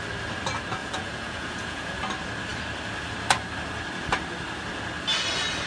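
Metal tool clicking and scraping against the steel cylinder of a pallet machine: a few sharp clicks in the middle and a short scrape near the end, over a steady engine-like hum.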